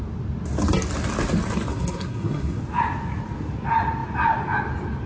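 Blanching water and broccoli poured from a stainless steel pot into a metal colander in a sink: a rush of draining water starts about a second in, with a knock and then several short clinking, ringing sounds from the metal pot and colander.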